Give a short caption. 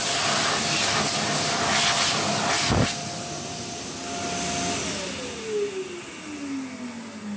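PHS Airstream Pure hand dryer running, a rush of air over a steady motor whine.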